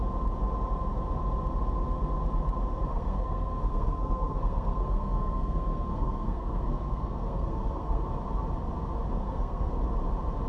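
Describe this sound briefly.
Car driving at road speed, heard from inside the cabin: steady engine and tyre rumble with a thin, steady whine running over it.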